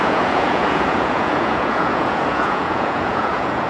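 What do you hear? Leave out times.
Steady running noise of electric trains on the rails, an even rumble and hiss with a few faint, brief high squeals.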